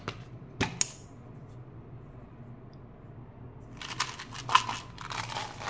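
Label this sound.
candy jar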